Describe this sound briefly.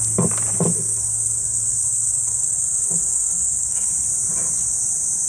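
Steady high-pitched chorus of insects, with scattered short knocks and clicks of plant pots and soil being handled.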